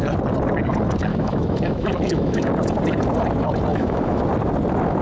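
Wind buffeting the microphone of a camera riding on a moving road bike: a steady, loud, low rumble, with scattered light ticks over it.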